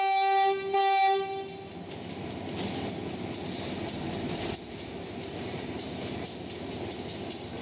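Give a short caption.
SRT Class GEA diesel-electric locomotive sounding its horn on departure: one long blast.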